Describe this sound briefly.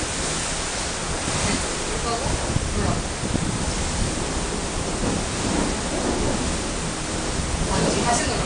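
Wind buffeting the microphone on an open ship's deck at sea: a steady low rumbling noise, with faint voices now and then.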